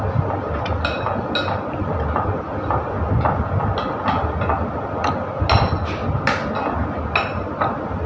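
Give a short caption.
Metal spoon clinking and scraping against a white bowl while stuffing ground chicken filling into green chillies: irregular light taps and clinks.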